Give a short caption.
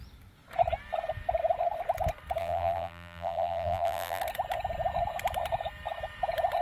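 Frogs croaking in a fast-pulsing chorus, in bursts with short gaps.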